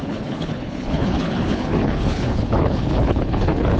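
Strong gusting wind buffeting the camera's microphone: a loud, low rumbling rush that swells about a second in.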